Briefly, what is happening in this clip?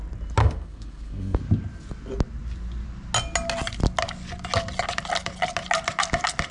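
Dishes and a metal spoon clinking, with liquid being poured.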